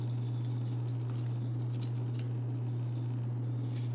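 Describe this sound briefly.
Small crinkles and clicks of paper blossoms, wire stems and floral tape being handled and wrapped, scattered irregularly over a steady low hum.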